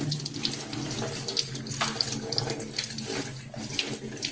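Kitchen tap running into a stainless-steel sink as an egg is rubbed clean under the stream, with irregular small splashes from the water hitting the hands and egg.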